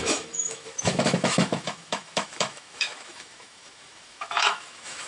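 Drum kit played in separate strokes: a run of drum and cymbal hits that thins out to a few light taps by about two and a half seconds in, then one sharper short hit near the end.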